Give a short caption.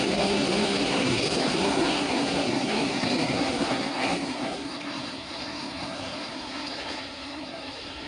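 Loaded freight train of flatcars carrying steel coils rolling past close by, its wheels running steadily over the rails.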